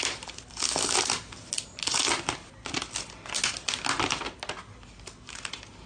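Clear plastic protective film crinkling and crackling in the hands as it is handled and pulled free, in a string of irregular short rustles.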